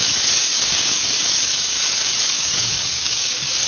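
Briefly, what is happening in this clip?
Homemade longganisa sausages and garlic cloves sizzling as they fry in a frying pan: a steady, high hiss.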